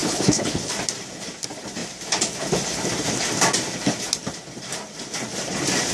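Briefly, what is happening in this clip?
Hailstones pelting the window glass and the ground with the hiss of heavy rain.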